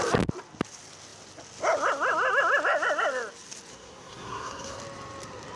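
A stray dog whining with a fast wavering pitch for about a second and a half, then a fainter, steadier whine near the end. A short falling yelp comes right at the start.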